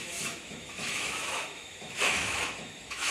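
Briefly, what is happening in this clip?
A hand trowel scraping texture paste across a plastered wall in a series of short, irregular strokes, about ten of them.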